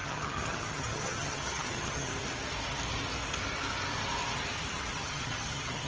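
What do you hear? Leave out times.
HO-scale model freight train running on the layout's track: a steady rolling noise of wheels on rail with a low hum.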